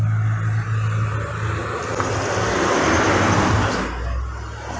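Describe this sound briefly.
Roadside traffic heard through a police body camera: a steady engine hum.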